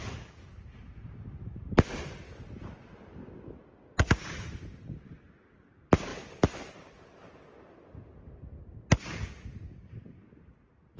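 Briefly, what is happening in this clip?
A 500-gram, 10-shot consumer firework cake (Boom Wow 'Freedom First') firing.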